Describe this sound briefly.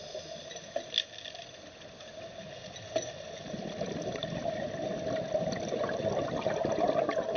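Muffled underwater noise.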